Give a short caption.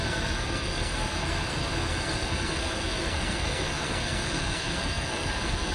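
Steady machine drone: an even rushing noise with several constant high-pitched whines above it, unchanging throughout.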